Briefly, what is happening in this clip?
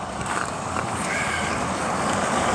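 A vehicle driving past on the wet road.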